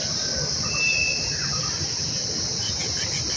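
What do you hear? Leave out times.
Steady high-pitched insect chorus in tropical forest.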